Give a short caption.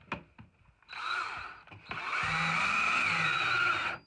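DeWalt cordless drill driving a screw into wood.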